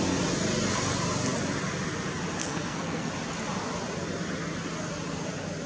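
Steady motor-vehicle noise: a loud, even rush with a low engine hum underneath that slowly fades.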